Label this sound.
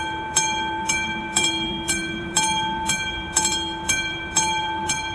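crossing bell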